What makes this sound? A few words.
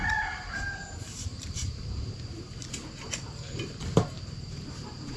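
rooster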